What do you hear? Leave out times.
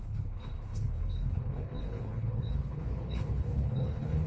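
Volvo B7TL double-decker bus's six-cylinder turbodiesel heard from inside the bus, driving hard and pulling through the gears, with the level rising and falling at each change.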